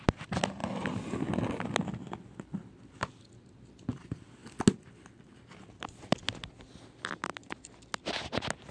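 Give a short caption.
Cardboard shipping box being cut and torn open by hand with a multi-tool blade: packing tape and cardboard tearing and crinkling, with many short sharp cracks and scrapes.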